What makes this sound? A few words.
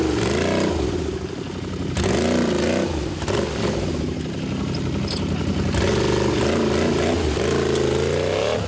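ATV engine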